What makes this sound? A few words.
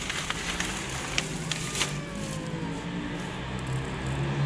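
vehicle engine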